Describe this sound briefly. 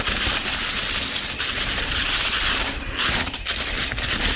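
Mountain bike rattling and clattering over a rough, rocky trail on a fast descent, with steady wind rush and tyre noise on the helmet camera's microphone.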